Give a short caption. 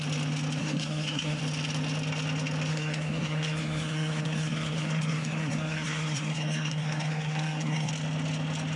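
Rico RI6060 wood chipper's 6.5 hp engine running at a steady speed.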